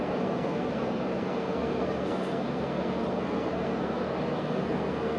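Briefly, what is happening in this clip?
Airbus A320neo jet engines running at taxi idle, heard as a steady hum with a held mid-pitched tone, muffled through terminal window glass.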